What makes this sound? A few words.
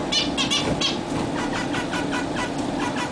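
zebra finch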